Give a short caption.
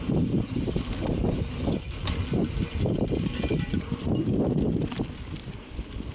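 Mountain bike ridden fast down a dirt trail: tyres on loose dirt and the bike rattling and clattering over bumps, in uneven rumbling bursts.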